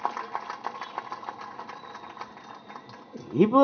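A pause in a man's speech at a microphone: a low background with faint clicks about three a second, then about three and a half seconds in his voice comes back loud, the pitch rising sharply.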